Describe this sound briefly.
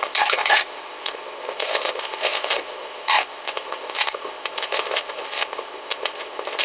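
Wire cutters snipping through cable ties and braided sleeving on a computer power supply's output leads, in a run of sharp irregular clicks, with the freed wires rustling and scraping as they are pulled apart.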